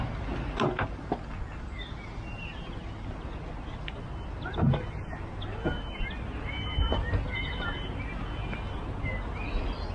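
A few scattered knocks and clicks from handling a Lada Niva's door and cabin, the loudest about half a second in and another around four and a half seconds in. Birds chirp faintly in the background.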